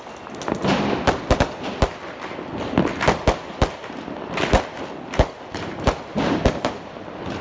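A 30-shot aerial fireworks cake firing: an irregular string of sharp bangs, about two a second, as its shells burst overhead, with a noisy hiss between the reports.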